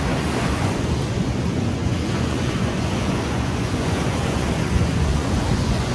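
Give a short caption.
Choppy river water washing in steadily around the wader's legs and onto a muddy bank, with wind rumbling on the microphone.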